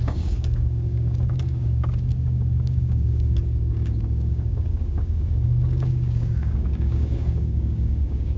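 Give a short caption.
A first-generation Toyota Tundra on studded Nokian Hakkapeliitta tyres, heard from inside the cab while it drives slowly through packed snow. The low drone of engine and tyres rises and falls in pitch several times as the truck speeds up and slows, with scattered clicks and rattles on top.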